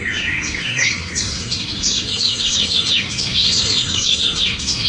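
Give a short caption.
A looped recording of birdsong: small birds chirping and singing rapid high trills over a low background hiss.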